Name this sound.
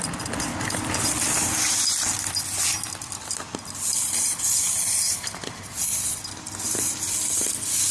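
dog digging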